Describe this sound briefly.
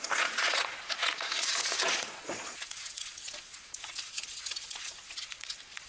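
The shot-through fabric-and-PU-foam anti-spall cover of a steel armour plate being torn and peeled open by hand: irregular crinkling, ripping and rustling of the glued fabric layers and foam.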